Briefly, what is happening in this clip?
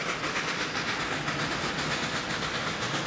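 Western Maryland Scenic Railroad No. 734, a 2-8-0 steam locomotive, moving close by with steam hissing.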